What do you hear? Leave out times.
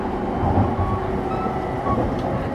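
A JR East E231 series suburban train's motor car running at speed, heard from inside the car: a steady hum with several held tones from its Hitachi IGBT-VVVF traction equipment and motors.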